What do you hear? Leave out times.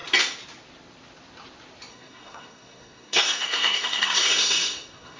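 Metal canning lids and screw bands clicking and clinking against glass mason jars.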